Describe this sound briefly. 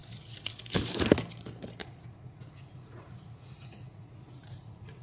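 A McDonald's paper Pokémon card pack being torn open by hand.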